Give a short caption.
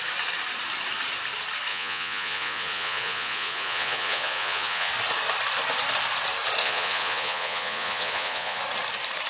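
KATO N-scale model trains running on sectional track.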